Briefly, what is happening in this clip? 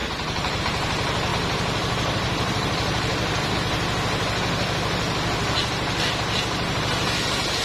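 Engine-driven mobile circular sawmill: the engine runs steadily under load while the circular saw blade rips lengthwise through a log.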